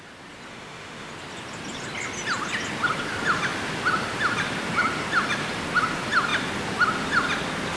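Outdoor ambience fading up over a steady rush of a river. About one and a half seconds in, a bird begins calling in a repeated series of short, sharp paired notes, about two a second.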